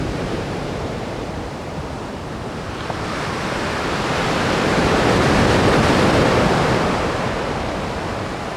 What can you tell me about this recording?
Soundscapes > Nature
250730 061119 PH Ocean waves at White Beach
Ocean waves at White Beach, Puerto Galera. I made this recording in the morning, from the terrace of an hotel located at White Beach, a beautiful sand beach located in the surroundings of Puerto Galera (Oriental Mindoro, Philippines). In the background, one may slightly hear some distant voices. Recorded in July 2025 with a Zoom H5studio (built-in XY microphones). Fade in/out applied in Audacity.